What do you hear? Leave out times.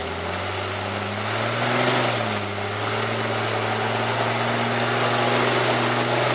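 Jeep Wrangler engine revving hard as the wheels churn through deep mud.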